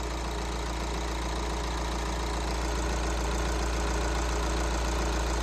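A VW Transporter T5.1's 2.0-litre four-cylinder common-rail diesel idling steadily.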